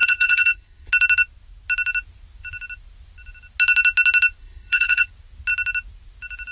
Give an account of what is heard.
iphone alarm
iphone morning alarm
2448, alarm, iphone, mono, morning